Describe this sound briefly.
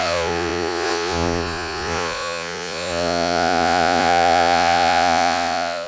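Racing quadcopter's four EMAX RS2205 2300kv brushless motors spinning DAL T5045BN tri-blade props, heard as a whine that rises and falls with the throttle.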